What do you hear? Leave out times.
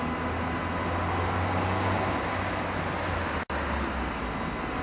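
Road traffic: motor vehicle engines running under a steady rumble.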